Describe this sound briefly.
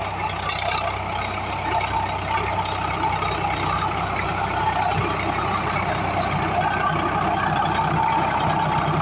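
Swaraj 855 FE tractor's diesel engine running steadily while pulling a rotary tiller through a field.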